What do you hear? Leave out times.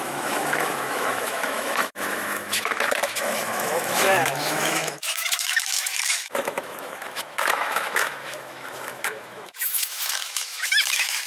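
Skateboard wheels rolling on asphalt, with several sharp clacks of the board hitting the ground. The sound breaks off and changes abruptly a few times.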